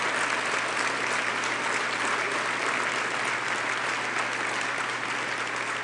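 Audience applauding, a steady even clapping that eases off slightly near the end.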